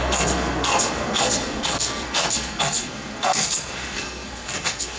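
Large fabric shears snipping through thick woven upholstery fabric, a cut about every half second, with one louder snip about three and a half seconds in.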